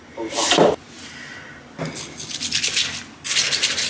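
Chopsticks stirring rice in a stainless steel bowl: a fast run of scratchy rubbing strokes that starts about two seconds in and gets busier towards the end. Just before a second in there is one short, louder sound.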